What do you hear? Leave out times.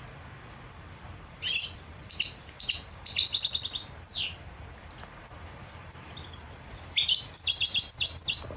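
Caged finches singing.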